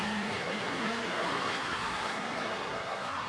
Daren St., 淡水區, New Taipei City - Fire engines
Traffic sound, Fire engines, Wet and cold weather
Zoom H2n MS+XY